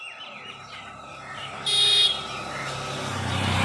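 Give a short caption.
Motorcycle engine approaching and passing close by.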